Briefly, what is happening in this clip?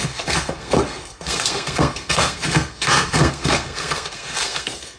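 Bird-seed mix of sunflower seeds and corn being stirred and pressed together in a container.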